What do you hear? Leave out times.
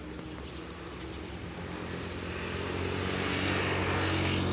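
A motor vehicle's engine passing.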